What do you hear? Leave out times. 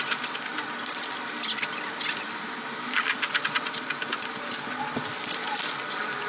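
Crispy baked chips crunching as they are bitten and chewed, in short bursts of crisp cracks that come in about four groups.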